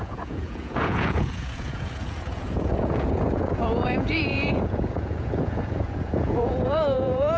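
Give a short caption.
Wind buffeting the microphone of a moving motorbike, a steady low rumble.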